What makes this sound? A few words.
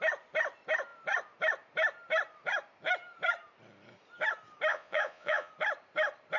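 dog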